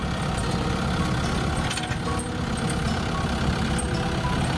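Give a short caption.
Tractor engine idling steadily, with a few short sharp clicks over it.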